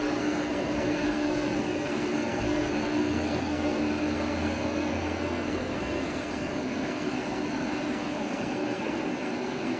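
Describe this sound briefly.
Eufy RoboVac X8 robot vacuum running, a steady whir with a low hum from its twin suction motors as it sweeps up scattered cereal on a hardwood floor.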